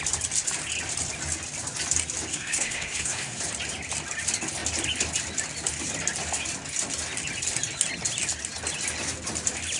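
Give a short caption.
A cage of young quail moving about: a busy patter of tiny clicks and scratches as they peck at feed and shuffle on the wire floor, with faint soft chirps now and then.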